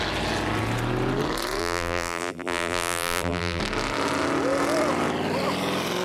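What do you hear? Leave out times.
Several V8 performance cars and sport pickups accelerate hard away one after another. Each engine revs up through the gears, the pitch climbing and falling back at each shift.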